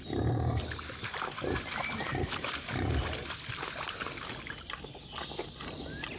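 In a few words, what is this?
wild boar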